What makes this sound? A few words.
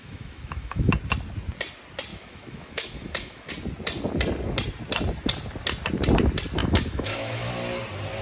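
hammer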